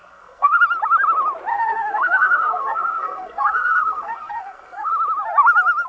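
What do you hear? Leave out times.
Common loons calling.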